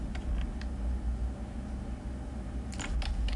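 Computer keyboard keystrokes: a few faint scattered taps, then a quick run of keys about two and a half seconds in, over a low steady hum.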